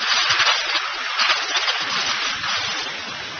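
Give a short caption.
Steady hiss and scrape of sliding down a groomed ski run on soft, slow snow, the scraping swelling and easing with the turns.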